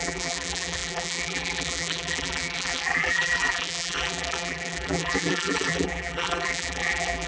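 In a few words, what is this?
plastic wrap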